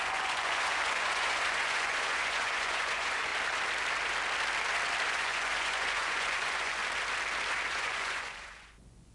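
Large theatre audience applauding steadily at the close of a stage production number, fading out about eight seconds in.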